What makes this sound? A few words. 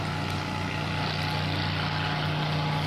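paramotor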